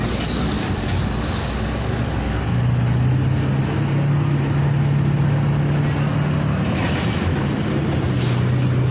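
Bus engine and road noise heard from inside the moving bus. The engine hum rises in pitch and gets louder about two seconds in, then drops lower near the end.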